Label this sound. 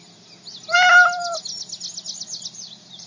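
lamb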